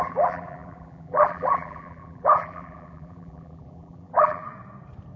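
German Shepherd dog barking: about seven loud barks in quick clusters of two and three, the last alone about four and a half seconds in, each trailing off in an echo.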